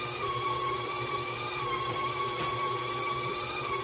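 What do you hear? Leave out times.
KitchenAid bowl-lift stand mixer running with its dough hook kneading a stiff bread dough: a steady motor and gearbox whine over a low hum, its pitch wavering slightly as the hook drags the dough around the bowl.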